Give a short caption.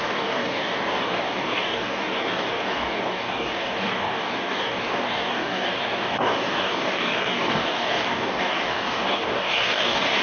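Ground beef and tomato sauce sizzling steadily in a cast-iron skillet as the sauce reduces and starts to dry out.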